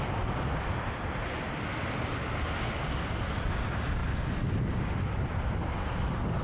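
Jet noise of an Airbus A321-231 on final approach, its IAE V2500 turbofans making a steady rushing roar. The hiss grows brighter about halfway through and then eases. Gusty wind rumbles on the microphone.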